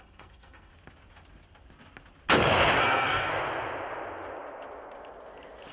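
A single gunshot: one sharp, loud crack about two seconds in, followed by a long echo dying away over about three seconds.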